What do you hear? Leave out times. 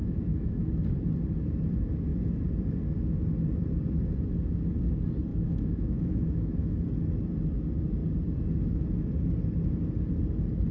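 Airliner cabin noise on the ground: a steady rumble and hum of the jet engines at low power.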